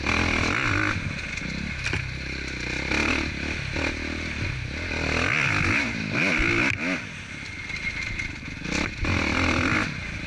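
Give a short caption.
Off-road dirt bike engine revving up and rolling off again and again as it is ridden hard along a dirt trail, heard from a camera on the rider's helmet, with the clatter of the bike over rough ground.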